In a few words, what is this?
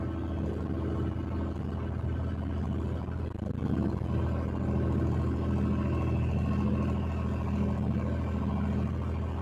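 diesel locomotive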